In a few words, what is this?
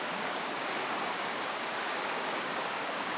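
stream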